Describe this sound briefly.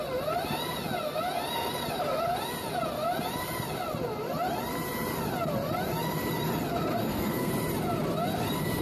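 Backyard railroad train running along the track while pushing a homemade snow plow.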